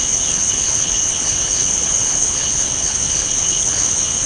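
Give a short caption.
A steady, high-pitched chorus of night insects calling.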